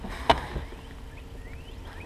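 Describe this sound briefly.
Scattered sharp knocks and bumps on a fishing boat.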